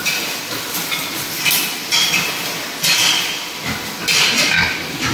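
Pigs grunting and squealing in a group, in short irregular bursts that are loudest about three and a half to four and a half seconds in.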